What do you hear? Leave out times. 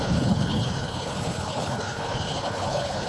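Electric motor and propeller of an E-flite UMX Yak 54 micro RC plane in flight: a thin whine that rises and falls in pitch with the throttle.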